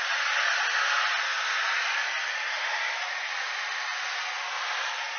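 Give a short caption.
A 175-rpm rotary floor machine running with a pad on carpet, a steady motor whir and pad scrubbing that swells and fades as the machine is swung from side to side. This is the agitation pass of a very-low-moisture (VLM) carpet clean.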